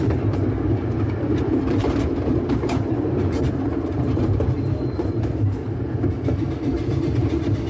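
Miniature steam railway train running along the track, heard from on board: a steady rumble of wheels on rails with a few clicks.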